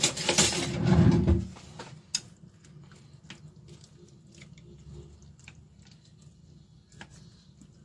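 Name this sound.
chopsticks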